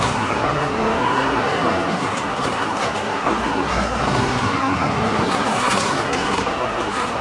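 Route bus driving along the road, heard from inside the passenger cabin: a steady drone of the engine and a wash of tyre and road noise.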